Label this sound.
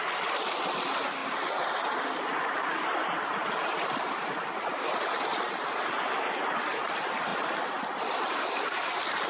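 waves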